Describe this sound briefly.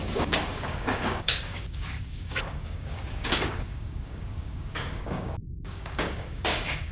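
A run of irregular knocks, bumps and rustles.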